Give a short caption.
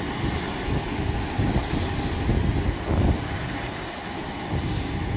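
Steady noise of jet airliners on the airport ramp and taxiway, with a thin high whine that comes and goes.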